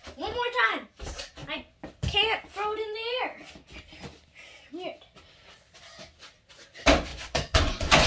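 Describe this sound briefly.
A child's wordless vocal sounds with knocks and thuds of a small ball on a door-mounted mini basketball hoop and the door, ending in a louder run of knocks and noise.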